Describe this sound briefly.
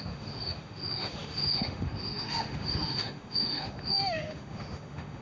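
German Shepherd puppy on a leash whining.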